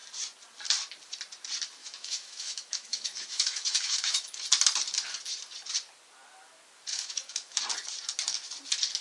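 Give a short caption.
Scuffling and rapid clicking of a Staffordshire bull terrier's and a Jack Russell terrier's claws and paws on a hard floor as they tussle in play. The clicks come in irregular flurries.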